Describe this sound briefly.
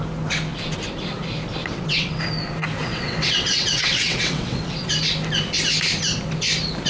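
A flock of red-billed queleas at a seed feeder chattering.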